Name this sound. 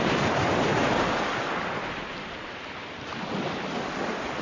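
ocean waves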